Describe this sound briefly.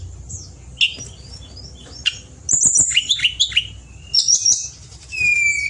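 Hill blue flycatcher (tledekan gunung) singing: quick bursts of high, sliding whistled phrases.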